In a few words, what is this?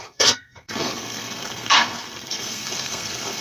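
simmering pot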